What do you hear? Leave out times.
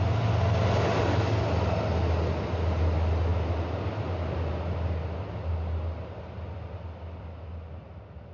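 Diesel locomotive running through a station.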